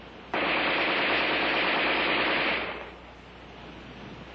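AR-10 rifle firing one uninterrupted full-automatic burst of about two seconds, starting about half a second in, then dying away.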